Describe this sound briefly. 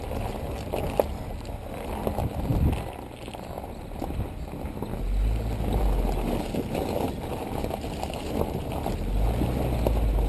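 Wind buffeting the microphone of a camera mounted on a vehicle, in irregular low thumps, over the rumble and rattle of the vehicle moving along a rough gravel track.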